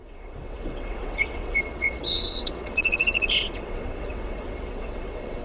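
Parakeet calling: a cluster of short, high chirps and a quick run of repeated notes lasting about two seconds, then only a steady background hiss.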